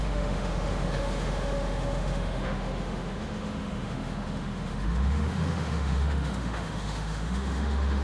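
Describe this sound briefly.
Caterpillar 930G wheel loader's diesel engine running as the machine drives, its low note shifting up and down a few times, with tyres on wet pavement.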